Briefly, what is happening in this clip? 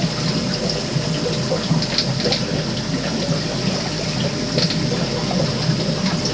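Aquarium water running and splashing steadily, as the tank's water is circulated, with faint crackling ticks throughout.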